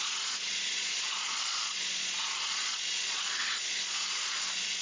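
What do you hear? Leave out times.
Belt grinder running with a forged steel knife blade ground against the belt.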